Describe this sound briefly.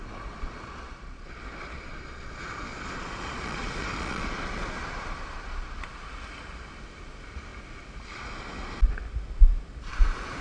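Ocean surf washing up and draining back over the beach in slow swells, with wind on the microphone.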